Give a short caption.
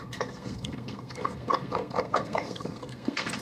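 Close-miked mouth sounds of people eating melting ice cream: irregular licking, slurping and smacking, heard as scattered short clicks.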